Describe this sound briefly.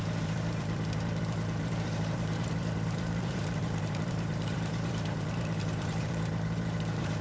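Gyrocopter's engine and propeller running steadily at low power.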